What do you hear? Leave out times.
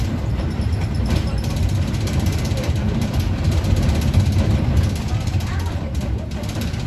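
Interior of a city bus in motion: a steady low rumble of the engine and tyres on the road, with scattered small knocks and rattles from the cabin.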